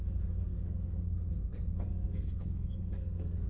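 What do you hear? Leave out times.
Tank cars of a slow freight train rolling past.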